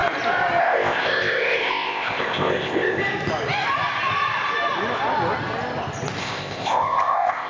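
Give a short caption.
Volleyball rally in a gymnasium: players' and spectators' shouts and calls echoing in the hall, with thuds of the ball being served and hit.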